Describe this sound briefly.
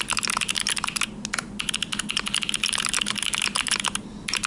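Fast, continuous typing on a Vega mechanical keyboard with stock Kailh Speed Pink linear switches, an aluminium plate, full foam and GMK keycaps.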